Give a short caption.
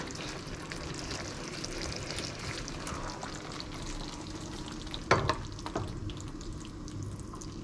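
Tomato and mushroom meat sauce sizzling in a frying pan as it is stirred with a spatula.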